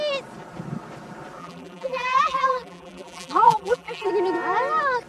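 Voices played backwards: several separate calls with swooping pitch, the busiest and loudest stretch starting about three and a half seconds in.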